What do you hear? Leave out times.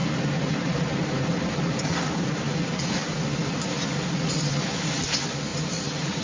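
Okra, chicken and pork sizzling in a wok.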